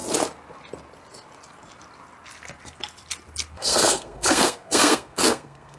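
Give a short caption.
A person slurping and chewing hot and sour sweet potato glass noodles, with wet smacking clicks throughout.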